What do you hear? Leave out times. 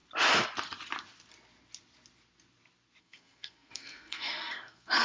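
A makeup brush and bronzer being handled and swept near the microphone: a few short scratchy swishes.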